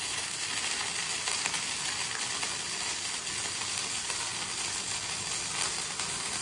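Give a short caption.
MIG welder's arc crackling as a butt weld is run between two pieces of box-section steel: two short bursts as the arc strikes.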